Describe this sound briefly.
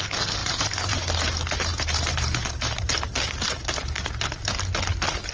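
Leaves and twigs of a bush rubbing and scraping right against the microphone: a dense, irregular crackling rustle full of sharp clicks, over a low rumble.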